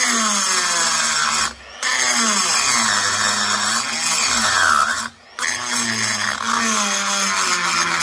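Straight die grinder cutting into the cast-iron rocker-cover flange of a Harley-Davidson Ironhead cylinder head, profiling the inside of the opening. It runs in four stretches with short breaks between them, and its pitch shifts as the cutter bites.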